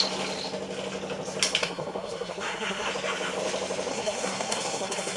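Reverse-osmosis water purifier's booster pump running with a steady low hum, with a couple of faint clicks.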